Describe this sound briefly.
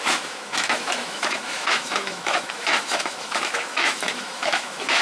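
A thin wooden rolling pin clicking and knocking against a round wooden board as thin tiri bread dough is rolled out and wound onto the pin.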